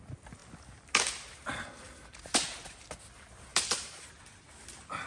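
A handful of sharp swishes and knocks, about one a second, from a rope line being handled and pulled taut while walking on grass.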